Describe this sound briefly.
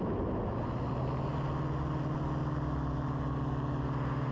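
Light aircraft engine running over a steady rush of air.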